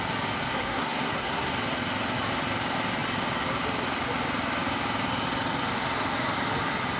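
A small engine running steadily at an even idle, with a brief dropout near the end.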